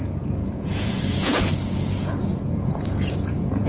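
A person eating instant noodles, with one loud slurp about one and a half seconds in and a softer one near the end.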